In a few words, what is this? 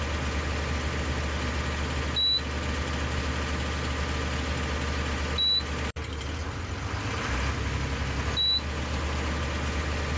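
bus engine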